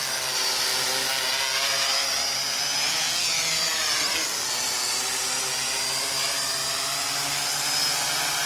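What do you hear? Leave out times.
MikroKopter quadcopter's four electric motors and propellers buzzing in flight, the pitch rising and falling again and again as it hovers and manoeuvres.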